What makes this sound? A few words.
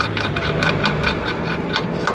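ratchet wrench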